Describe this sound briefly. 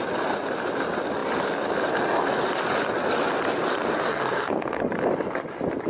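Steady, dense rumbling noise of wind buffeting the microphone of a handheld camera in snowy high-mountain footage.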